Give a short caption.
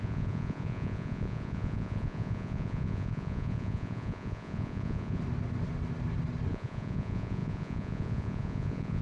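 Steady low machine hum with an even rushing noise over it, unchanging throughout.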